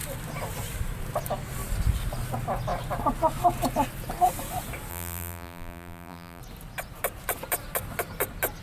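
Young Aseel chickens clucking in a short series of soft calls. Near the end comes a run of sharp, evenly spaced clicks, about four a second.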